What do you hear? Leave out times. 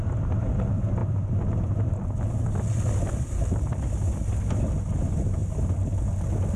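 Engine of a Blériot XI-2 monoplane running loud and steady under heavy wind rush on the onboard microphone, as the aircraft comes in low and rolls out on landing.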